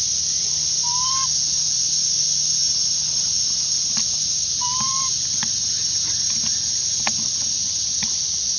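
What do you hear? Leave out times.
A steady, high-pitched forest insect chorus drones throughout.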